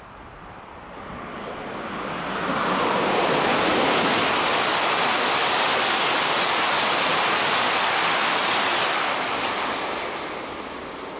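A coupled E5-series and E6-series Shinkansen passing through the station without stopping: a rush of air and wheel noise that builds, holds loud for about six seconds as the cars go by, then fades away.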